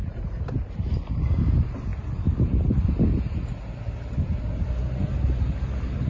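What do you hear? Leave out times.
A steady low rumble.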